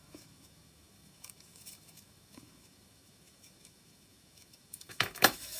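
Small craft scissors snipping faintly at a strip of patterned card, trimming its corner round. Near the end come louder paper rustles and a sharp knock as the paper is handled.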